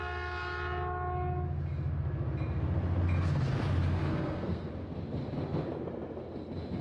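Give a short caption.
Diesel locomotive horn blowing one long blast over a deep engine rumble as a train passes.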